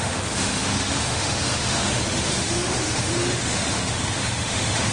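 Vintage stock car engines running together during a dirt-track race, a steady drone with a faint rising note near the middle as a car accelerates.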